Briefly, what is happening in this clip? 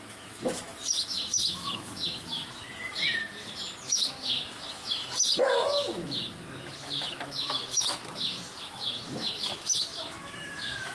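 Small birds chirping over and over, many short high chirps.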